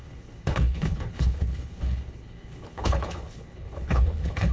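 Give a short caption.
Objects being handled on a desk.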